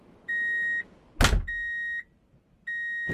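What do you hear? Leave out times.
Vehicle reversing alert beeping.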